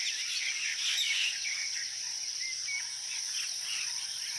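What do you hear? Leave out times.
Many birds calling together in the tree canopy, a dense chorus of overlapping chirps.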